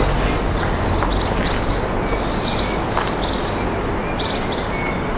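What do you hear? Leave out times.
Songbirds singing, a string of short high chirping phrases repeated throughout, over a steady low outdoor background.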